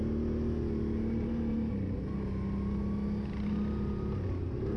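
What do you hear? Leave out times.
Can-Am Renegade 800 ATV's V-twin engine running under steady throttle, its pitch dipping and picking up again several times as the throttle is eased off and reapplied.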